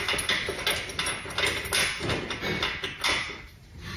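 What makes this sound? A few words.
handling noise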